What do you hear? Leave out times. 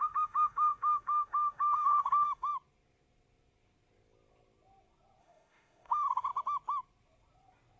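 Zebra dove (perkutut) calling.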